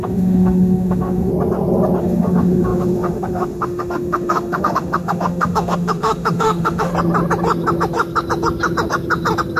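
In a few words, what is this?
partridge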